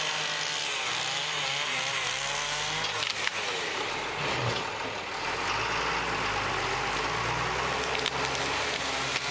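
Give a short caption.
John Deere 540 grapple skidder's diesel engine running hard, its pitch rising and falling with the throttle. Branches crack and snap under the machine as it drives over the slash.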